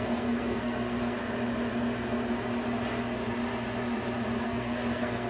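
A steady machine hum at one constant pitch, with a faint hiss beneath it.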